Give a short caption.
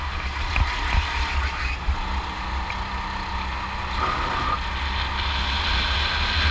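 Rental go-kart engine running at speed, heard from the onboard camera with heavy wind rumble on the microphone.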